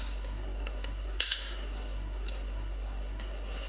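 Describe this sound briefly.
Metal kitchen tongs clinking against a ceramic plate and clam shells while the spaghetti with clams is arranged, a handful of scattered sharp clinks, over a steady low hum.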